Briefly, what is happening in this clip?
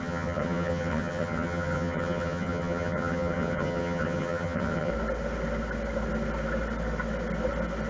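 Motor cruiser's engine running steadily while the boat is underway: a constant hum and low rumble.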